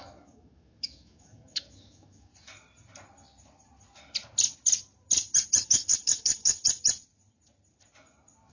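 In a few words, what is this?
nuthatch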